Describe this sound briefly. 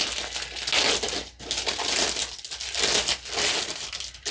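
Clear plastic wrapping crinkling and rustling in the hands in irregular bursts, with a few louder crackles.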